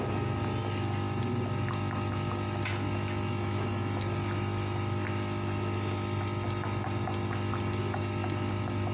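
Egg masala gravy simmering in the pan, giving scattered small pops and ticks, more of them in the second half, over a steady low hum.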